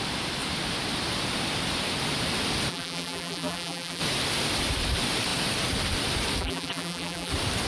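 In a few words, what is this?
wind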